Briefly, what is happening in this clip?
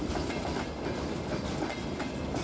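Freight train wagons rolling past: a steady rumble of steel wheels on rail with continual clickety-clack and rattling as the tank cars and open gondola wagons go by.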